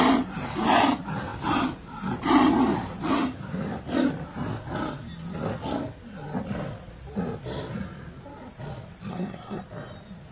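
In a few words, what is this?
tiger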